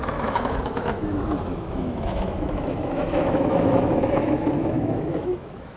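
Skateboard wheels rolling over concrete, with a murmur of voices behind. It fades out near the end.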